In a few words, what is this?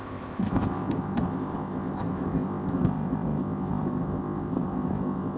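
car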